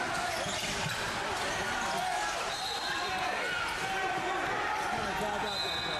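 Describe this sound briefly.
Live sound of an indoor basketball game: a ball bouncing on the hardwood court, sneakers squeaking several times, and players and spectators calling out, all echoing in the gym.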